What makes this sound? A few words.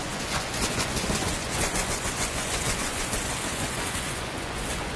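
kitten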